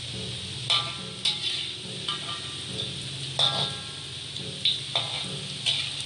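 Epok-epok (curry puffs) deep-frying in hot oil in a wok, a steady sizzle, with a metal slotted spatula clinking against the wok about seven times as the pastries are turned; the loudest clinks come about half a second in and near the middle.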